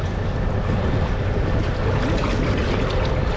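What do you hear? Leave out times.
Wind buffeting the microphone over sea water lapping and sloshing among shoreline rocks.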